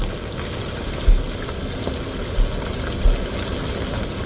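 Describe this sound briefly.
Pieces of salted sultan fish deep-frying in a wok of hot oil: a steady sizzling hiss with scattered crackles and pops.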